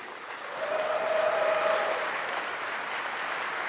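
A large audience in a hall applauding, swelling about half a second in and slowly tapering off. A single held tone sounds over the clapping for about a second near the start.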